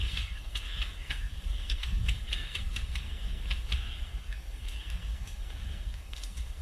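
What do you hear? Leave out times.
Airsoft gunfire in a firefight: irregular sharp clicks and snaps of shots, some in quick runs, with no steady rhythm.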